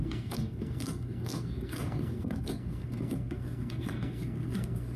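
Taffy slime being kneaded and pressed by hand, giving irregular small clicks and pops, about one to three a second.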